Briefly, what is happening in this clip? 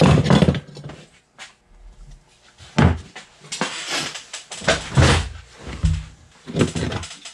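Rusty steel camper-shell spring lift arms and their hardware being handled and taken apart on a workbench: irregular clanks, clinks and scrapes as metal parts knock together and are set down.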